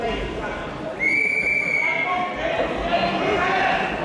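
A referee's whistle blown once, a steady high note lasting about a second, over spectators' voices and shouts.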